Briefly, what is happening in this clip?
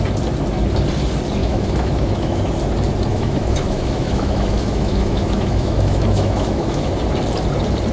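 Front-loading washing machine in its wash cycle, the drum turning wet laundry: water sloshing over a steady low motor hum, with small ticks and splashes.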